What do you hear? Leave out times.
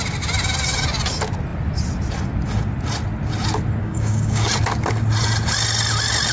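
Small RC crawler's brushed 370 motor and gearbox whining in spurts as the 1/18-scale truck crawls over rocks, with tyres scraping.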